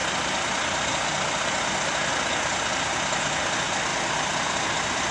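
Fire engine's diesel engine running steadily while it pumps water into the hose lines, a constant loud mechanical drone with a low hum underneath.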